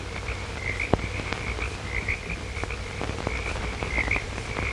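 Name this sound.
frog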